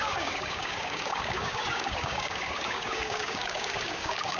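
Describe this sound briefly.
Shallow mountain stream water trickling and babbling steadily over rocks.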